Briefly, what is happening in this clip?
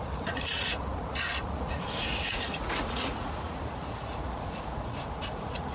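Irregular scraping strokes of a flat tool drawn along wet clay, smoothing off a freshly added clay layer on a fireplace.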